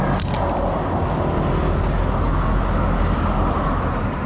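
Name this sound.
scrap metal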